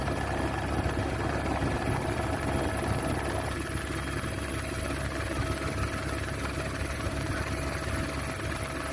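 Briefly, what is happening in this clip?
Helicopter turbine and rotor noise heard from inside the cabin: steady whining tones over a deep rumble.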